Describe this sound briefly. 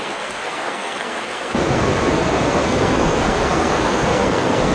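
Steady rushing of a small creek's flowing water.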